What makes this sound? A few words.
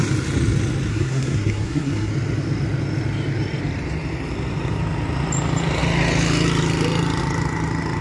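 road roller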